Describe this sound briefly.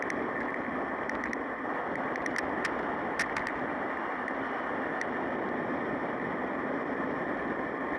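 Steady rushing road and wind noise from riding along a paved road.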